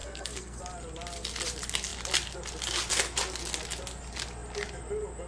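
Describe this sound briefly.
Glossy trading cards being flipped and slid off a hand-held stack one after another.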